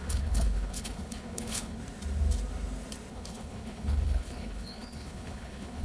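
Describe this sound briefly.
Ground dove pecking at cornmeal and bread on newspaper: irregular sharp taps.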